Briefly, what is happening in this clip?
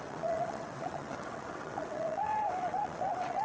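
A large flock of ducks and swans calling on the river.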